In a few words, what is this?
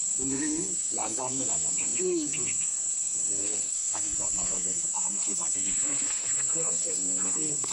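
rooster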